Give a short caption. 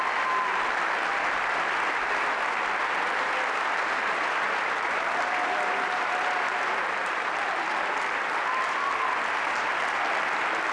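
Large concert-hall audience applauding steadily, with a few short calls rising briefly above the clapping.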